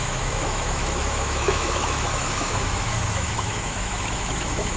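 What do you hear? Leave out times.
Steady trickling, running water from a roadside culvert, with a motorbike passing on the road.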